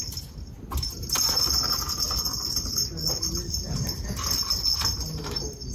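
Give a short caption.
Kittens playing with a plastic ball-track toy: the ball rattles around the plastic track, and paws click and knock on the plastic and on the wire crate.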